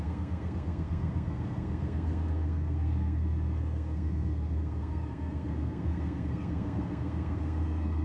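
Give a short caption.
Regional train running along the line, heard from inside a passenger coach: a steady low rumble of wheels on rails, with a few faint clicks.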